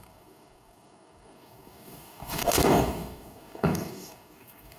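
A 7-iron striking a golf ball off a hitting mat: one loud, sharp, solid strike about two and a half seconds in, with a short fading tail. A softer thud follows about a second later.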